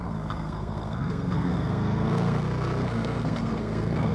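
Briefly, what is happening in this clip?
Honda CB400 motorcycle engine running at low speed, its pitch rising and falling repeatedly as the throttle is opened and closed.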